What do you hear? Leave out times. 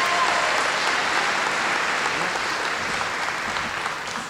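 Audience applauding, faint and distant.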